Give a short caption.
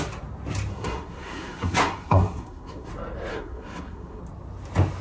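Irregular thuds and slaps of a person doing three-pump burpees: hands and feet hitting a mat and floor while dropping into a plank and pushing up.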